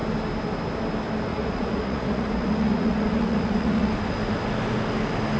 at the entrance of the station, tickets-printing machines, minimetrò passing nearby, people going inside the station.
Perugia, Italy, 23 May 2014, ~14:00